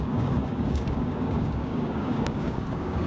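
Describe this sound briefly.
Steady low rumble of road and engine noise inside a car cruising at highway speed.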